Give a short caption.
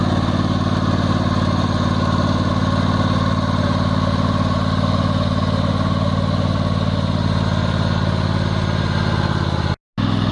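Small lawn-tractor engine running steadily as a six-wheeled off-road lawn mower is driven over rough ground.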